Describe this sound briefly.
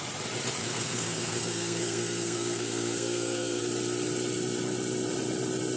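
Honda sport motorcycle's engine running at cruising speed, with wind rushing over the microphone.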